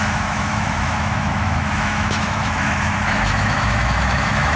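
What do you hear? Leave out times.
Bizon combine harvester's diesel engine winding up into its working revs.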